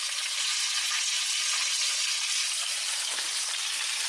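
Chunks of burbot frying in butter in a pan on a canister camp stove, a steady sizzle.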